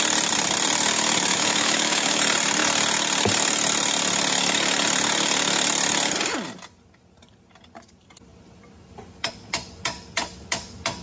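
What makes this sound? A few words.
impact wrench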